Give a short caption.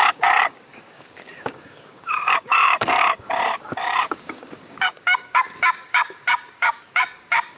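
Wild turkeys calling: two loud gobbles.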